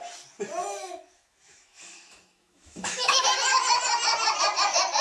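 Toddlers laughing together. The laughter fades about a second in, then after a short quiet gap starts again loudly about three seconds in, as fast, rhythmic peals.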